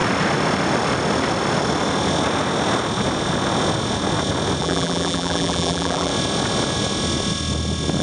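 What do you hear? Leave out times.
E-flite Blade 400 electric RC helicopter in flight, heard from a camera mounted on it.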